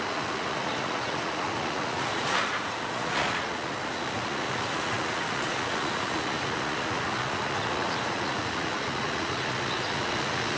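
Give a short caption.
Canadian Pacific EMD SD40-2 diesel locomotives with 16-cylinder 645 engines approaching a grade crossing, their low engine rumble building.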